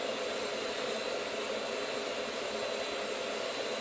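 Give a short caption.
Electric air blower on a blacksmith's forge running steadily, a constant rushing hum with a faint high whine, blowing air into the fire to keep it hot.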